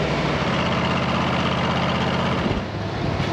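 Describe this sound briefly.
MAN KAT 4x4 truck engine running under way, heard from inside the cab, its note shifting up and down in steps.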